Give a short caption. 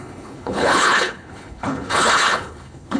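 A 6-inch Stanley block plane cutting shavings off a wooden paddle shaft.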